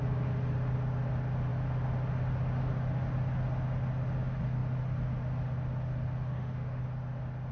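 A Mini car driving, heard from inside its cabin: a steady low engine and road drone that slowly gets quieter.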